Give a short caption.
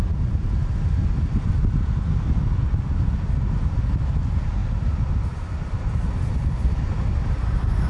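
Tram running along the track: a steady low rumble of wheels on rails and running gear.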